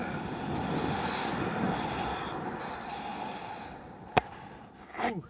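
Wind rushing over the camera microphone during a rope-jump free fall: a loud steady rush that slowly fades over about four seconds as the rope takes the fall. It opens with a short yell at the jump, a single sharp click comes near the end, and the jumper lets out a gasped 'ух' at the very end.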